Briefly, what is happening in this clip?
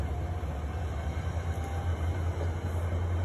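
NJ Transit PL42AC diesel-electric locomotive moving a passenger train away under power: a deep, steady diesel drone with a faint whine that rises slowly in pitch as it gains speed.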